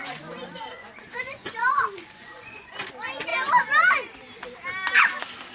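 Young children squealing and calling out excitedly, with several high rising shrieks; the loudest comes about five seconds in.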